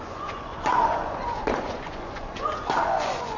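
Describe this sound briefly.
Tennis ball struck back and forth with rackets in a rally.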